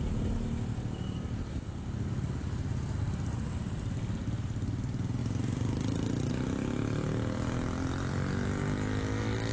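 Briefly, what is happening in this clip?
Steady road traffic, mostly motorcycles and cars passing at a level crossing.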